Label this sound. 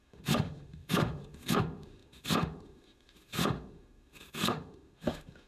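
knife chopping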